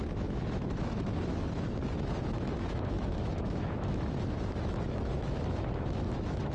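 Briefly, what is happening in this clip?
Kawasaki VN1600 Mean Streak V-twin motorcycle running at a steady cruising speed, its engine mixed into heavy wind rush on the bike-mounted camera's microphone. The sound stays steady and loud throughout.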